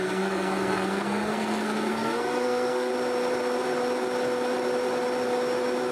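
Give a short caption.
High-speed blender motor running on a thin liquid mix of soaked dates, strawberries and water.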